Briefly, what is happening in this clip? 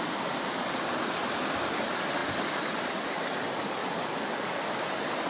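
River in flood after heavy rain, fast brown water rushing steadily past branches caught in the current.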